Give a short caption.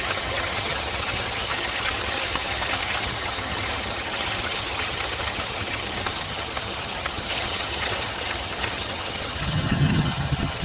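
Snow peas with garlic and ginger sizzling in hot oil in a frying pan on a camp stove, stirred with a spatula; the sizzle slowly eases.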